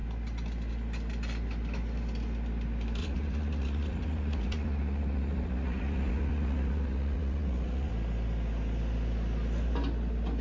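Tracked excavator's diesel engine running steadily, heard from beside the cab as a deep, even drone. Near the end a louder, rougher engine sound with knocks takes over.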